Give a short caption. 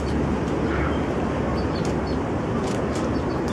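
Chicks peeping in short, faint high chirps over a steady hiss, with scattered light ticks.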